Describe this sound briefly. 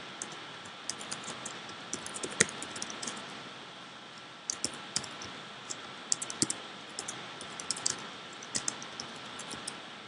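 Typing on a computer keyboard: irregular bursts of quick key clicks with short pauses between, over a faint steady high hum.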